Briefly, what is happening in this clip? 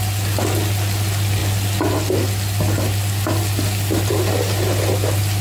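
Wooden spoon stirring and scraping tomato paste, onion and garlic frying in oil in a nonstick pot, with a steady sizzle and many short knocks of the spoon against the pot. A steady low hum runs underneath.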